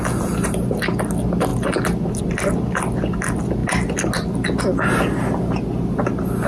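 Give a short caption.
A person chewing and biting a chocolate-glazed eclair close to the microphone, with many small wet mouth clicks through the chewing.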